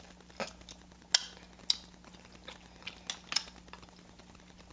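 Mussel shells clicking against each other and the plate as cooked mussels are picked apart and eaten by hand: a string of about seven sharp clicks, the loudest about one and a half seconds in.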